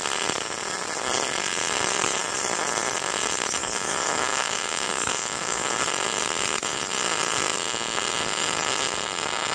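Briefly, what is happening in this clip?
MIG welder arc crackling steadily as it runs one continuous bead, welding a steel clevis chain hook to a steel plate.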